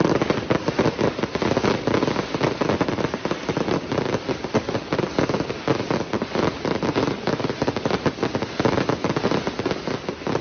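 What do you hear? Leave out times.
Fireworks.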